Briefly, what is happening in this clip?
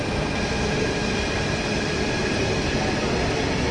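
N700-series Shinkansen bullet train passing through a station at speed: a steady rushing noise of wheels on rail and air, with faint high tones held over it.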